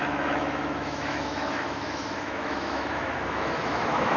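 Back-yard ambience dominated by a distant engine drone: a steady hum that slowly fades, with a louder rushing swell near the end.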